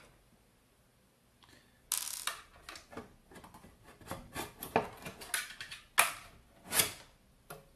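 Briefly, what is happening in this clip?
Sheet-aluminium transponder case being handled and taken apart: several sharp metallic knocks and clatters spread irregularly.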